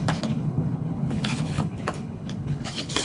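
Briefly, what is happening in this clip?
Paper and card rustling and scraping in irregular bursts as hands shuffle and handle the bag's paper inserts and cards.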